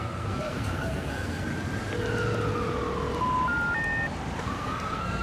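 A siren wailing faintly, its pitch rising slowly, sliding down over about two seconds, then rising again. A soft held tone and three short notes stepping up in pitch sound about halfway through.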